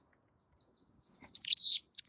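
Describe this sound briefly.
Carolina chickadee calling repeatedly close by.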